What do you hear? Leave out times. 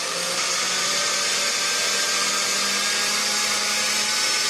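Oster Core blender with glass jar blending tomato pieces and water.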